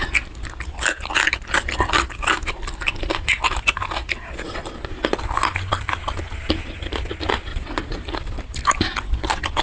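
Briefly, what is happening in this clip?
Close-miked eating: crisp, crunchy bites and chewing of raw vegetables such as green beans, a steady run of sharp crackling snaps.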